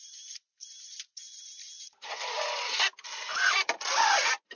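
Cordless drill running in several short bursts, drilling into the plywood edge of a side panel. The first bursts are thin and high-pitched; the later ones are fuller and louder.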